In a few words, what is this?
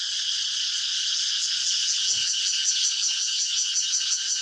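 insects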